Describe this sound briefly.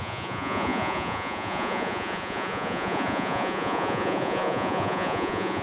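Jet noise from a climbing Boeing 737 airliner's CFM56 turbofans at takeoff thrust.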